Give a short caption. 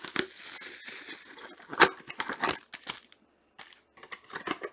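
Trading-card packs being torn open by hand: irregular ripping and crinkling of the wrappers, with sharp clicks and short pauses between rips.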